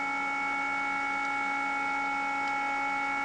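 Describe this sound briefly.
Cooling fan of an NJT-5123 Ku-band BUC running steadily: a loud, even whir with several steady whining tones over it. A few faint clicks sound as front-panel buttons on the modem are pressed.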